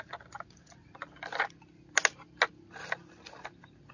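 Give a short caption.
Plastic toy wheel loader pushed over gravelly dirt: its bucket and tyres scrape and crunch on soil and small stones in irregular clicks and crunches.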